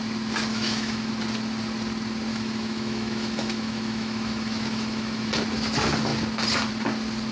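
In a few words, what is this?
cardboard box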